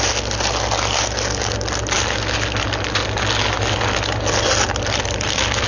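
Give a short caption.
Packaging, most likely jewelry bags, crinkling and rustling with many small crackles as items are handled, over a steady low hum.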